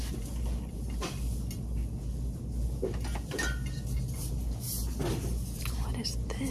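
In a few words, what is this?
shopping cart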